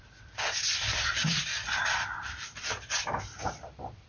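Sheets of paper rustling and sliding against each other as they are handled, starting about half a second in and dying away near the end.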